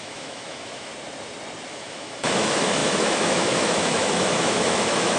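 Water running at a canal lock, then, about two and a half seconds in, an abruptly louder steady rush of water falling down a narrow concrete spillway into the pool below.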